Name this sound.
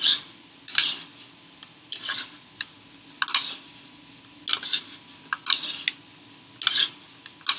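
computer mouse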